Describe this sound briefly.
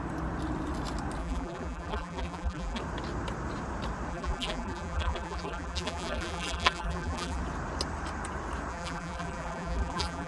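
Close-up eating of fried catfish and french fries: chewing, with scattered small clicks and scrapes from handling the styrofoam takeout trays, over a steady low hum in the car cabin.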